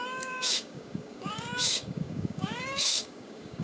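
Domestic cat meowing: four short meows rising in pitch, about one every 1.2 seconds, each followed by a brief hiss-like burst.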